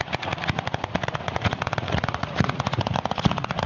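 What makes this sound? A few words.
firecrackers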